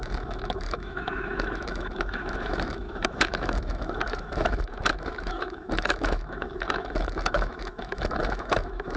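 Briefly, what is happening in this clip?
Small vehicle rolling over bumpy packed snow and ice, with a steady running noise and frequent rattles and knocks from its frame and the camera mount.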